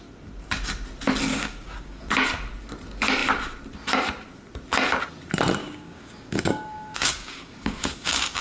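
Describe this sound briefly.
Chef's knife slicing through an onion and knocking down on a cutting board, a long series of irregular sharp chops.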